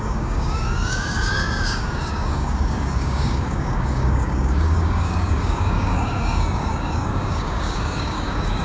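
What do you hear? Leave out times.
GEPRC CineLog35 FPV drone's motors and propellers whining at a distance. The pitch rises and falls as the throttle changes.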